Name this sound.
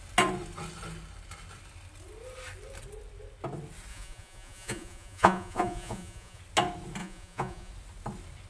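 frying pan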